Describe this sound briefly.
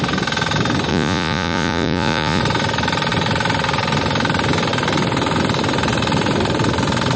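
KisanKraft KK-IC300D power weeder's 6 HP single-cylinder diesel engine running steadily under load as its rotary tines work the soil between crop rows.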